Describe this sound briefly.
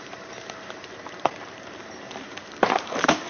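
Rotten pine trunk cracking under the pull of a truck winch's chain.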